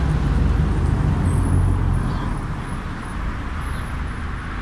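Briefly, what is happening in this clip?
Road traffic noise.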